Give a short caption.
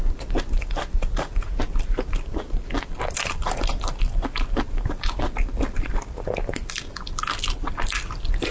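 Close-up eating sounds of a person biting into and chewing a crisp, flaky baked pastry: repeated crunches and small wet clicks of chewing.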